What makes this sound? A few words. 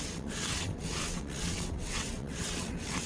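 sandpaper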